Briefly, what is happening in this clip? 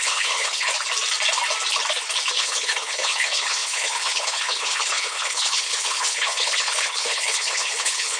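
Water running in a steady stream, with a few small clicks early on.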